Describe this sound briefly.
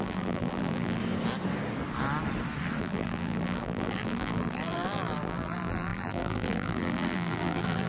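Several motocross bikes passing close one after another through a corner, their engines revving up and dropping back as the riders brake and accelerate.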